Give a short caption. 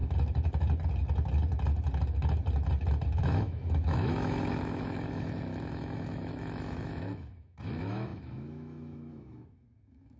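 Drag race car's engine idling loud with a choppy, pulsing rumble.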